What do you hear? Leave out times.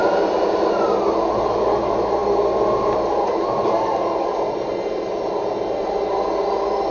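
Inside a LiAZ 5292.67 natural-gas city bus pulling away from a stop.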